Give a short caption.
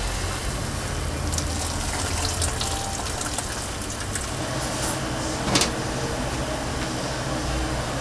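Restaurant kitchen sounds while pig's trotters (jokbal) are cooked for frying.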